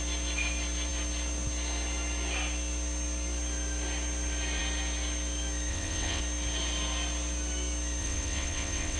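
Steady low electrical mains hum in the recording, with faint indistinct sounds in the upper range over it.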